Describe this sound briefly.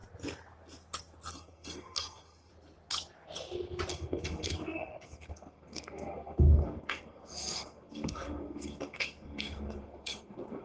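Close-up eating sounds: crunchy bites, chewing and wet lip smacks, as sharp clicks.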